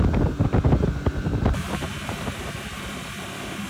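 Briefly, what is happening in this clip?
Boat running at speed behind a Yamaha 225 V6 four-stroke outboard, the engine's drone mixed with the rush of the wake.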